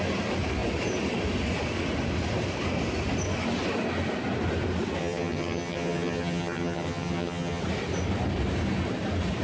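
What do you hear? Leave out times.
BNSF freight train's covered hopper cars rolling past close by.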